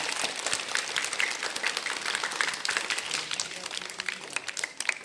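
A small group applauding by hand, the clapping dense at first and thinning to scattered single claps near the end.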